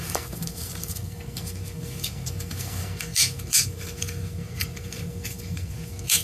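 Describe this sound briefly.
Scattered sharp plastic clicks and knocks as grommet strips are pried and pulled off a tennis racket frame with an awl.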